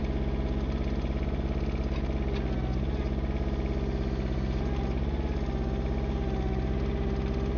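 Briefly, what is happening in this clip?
A heavy engine running under load while a log is dragged on a chain.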